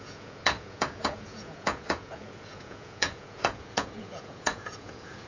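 A knife chopping raw green mangoes into pieces: about ten sharp chops at an uneven pace, the blade knocking through the hard fruit onto the surface below.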